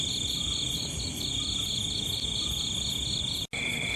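Night chorus of crickets and other insects trilling steadily over a low background rumble. About three and a half seconds in, the sound drops out for an instant and comes back with a lower-pitched trill added.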